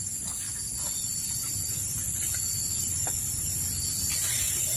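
Steady high-pitched chorus of forest insects, with a few faint clicks.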